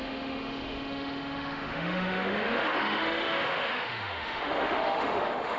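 Maserati Biturbo's twin-turbo V6 running steadily at low revs, then revving up sharply about one and a half seconds in with a loud rush of tyre noise, and falling steeply back in pitch; a second rush of noise follows shortly before the end. A sudden burst of throttle that makes the light rear end break away into a skid.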